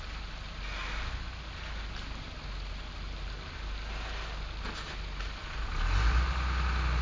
鹿寮坑, Luliaokeng, Qionglin Township - at the stream side
At the stream side, Traffic sound, truck, Construction sound, Binaural recordings, Sony PCM D100+ Soundman OKM II
Qionglin Township, 竹26鄉道177號, September 2017